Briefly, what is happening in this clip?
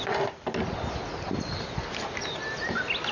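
Outdoor background noise, steady, with birds chirping now and then and a few light clicks.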